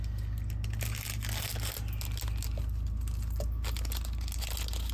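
Small plastic packet crinkling and being torn open, with scattered sharp crackles over a steady low hum.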